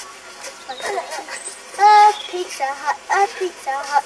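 Children's voices, quiet at first, then chattering, with one loud, held call about two seconds in.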